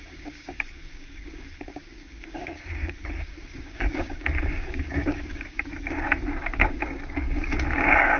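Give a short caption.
Wind on the microphone and water rushing past the hull of a sailboat under way, a low rumble that swells and fades in gusts.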